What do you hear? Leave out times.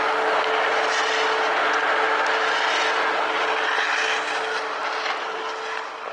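Skis carving on snow in giant slalom turns.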